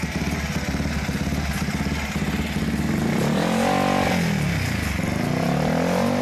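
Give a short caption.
Yamaha R15 V3's single-cylinder four-stroke engine running just after a rebuild with new crankshaft and camshaft bearings.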